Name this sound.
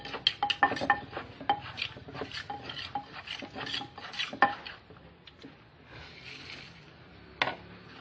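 mortar and pestle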